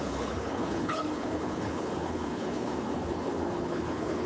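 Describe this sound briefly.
Steady road traffic with vehicle engines passing, over the wash of rain and muddy floodwater draining into a freshly unclogged street drain.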